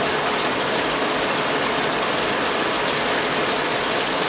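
Six-spindle Cone automatic lathe running and cutting, its spindles turning under a flood of cutting oil. Steady machine noise mixed with splashing coolant, with no let-up.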